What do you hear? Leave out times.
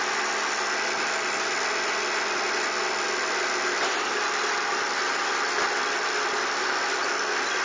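Small drum concrete mixer running steadily, its drum turning with wet concrete inside.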